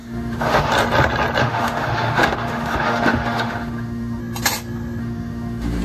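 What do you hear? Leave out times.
Sparkling water poured from a plastic bottle over ice in a plastic cup, fizzing over a steady machine hum.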